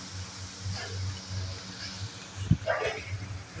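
Wire whisk beating an egg and flour batter in a metal bowl, with a steady scraping and faint strokes about once a second. A short, louder sound with a low thump comes about three seconds in.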